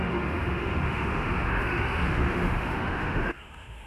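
Steady street traffic noise with a faint hum, cut off abruptly about three and a half seconds in and replaced by much quieter outdoor background.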